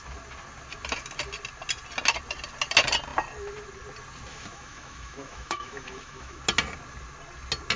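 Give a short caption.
Pot of fish soup with vegetables boiling: a steady bubbling hiss.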